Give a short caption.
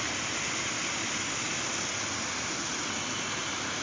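Water pouring over a low concrete weir, a steady, even rushing.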